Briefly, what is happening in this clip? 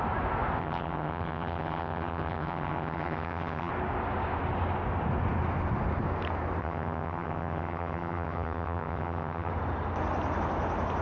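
Steady hiss and rumble of road traffic from a nearby highway, recorded outdoors.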